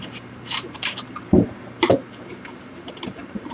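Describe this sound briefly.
Small hand screwdriver backing out the screws of a laptop's CPU/GPU heatsink.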